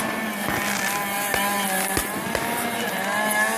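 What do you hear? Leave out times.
Snowmobile engine running hard as the sled skims across open water, growing louder and rising in pitch as it draws near. Sharp firework cracks go off now and then.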